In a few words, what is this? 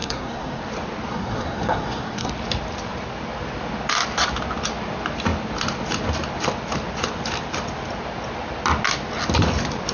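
RC car parts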